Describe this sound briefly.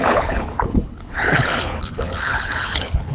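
Spinning reel and rod being worked against a heavy hooked fish just after a strike on a trolled lure, giving irregular mechanical bursts.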